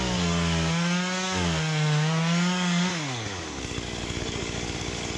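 Gas chainsaw revving up to high speed, holding there for about three seconds with small dips in pitch, then dropping back to a fast idle.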